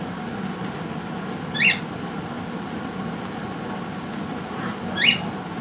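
Yellow-headed Amazon parrot giving two short, rising squeaks, about three seconds apart, over a steady low background hum.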